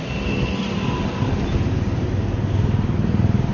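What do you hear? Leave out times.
Road traffic driving past close by.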